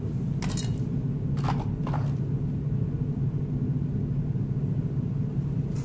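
A steady low hum, with a few short clicks and rustles from a micropipette being handled as it doses tubes: two pairs of clicks about a half and one and a half seconds in, and one more near the end.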